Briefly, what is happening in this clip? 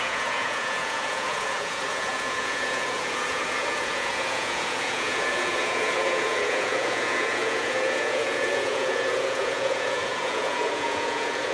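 Three-rail model trains running on the layout.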